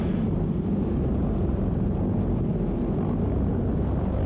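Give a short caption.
Sikorsky CH-53K King Stallion heavy-lift helicopter hovering close by, its three turboshaft engines and rotor downwash making a loud, steady din.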